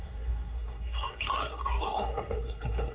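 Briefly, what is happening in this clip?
Mushroom water extract poured in small amounts from a glass measuring jug, trickling and dripping irregularly.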